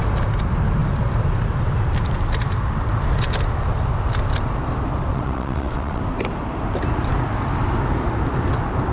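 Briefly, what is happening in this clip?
Wind buffeting the microphone of a bike-mounted action camera while riding, as a steady low rumble.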